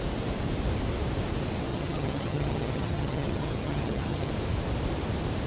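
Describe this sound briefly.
Steady hiss of recording noise, unchanging throughout, with no knocks, howls or other distinct sounds standing out of it.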